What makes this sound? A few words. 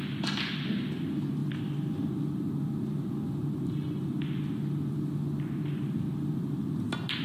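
snooker balls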